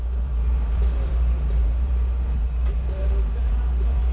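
John Deere 2140 tractor's diesel engine running steadily while the tractor drives across a field towing a roller, heard from inside the cab as a loud, continuous deep rumble.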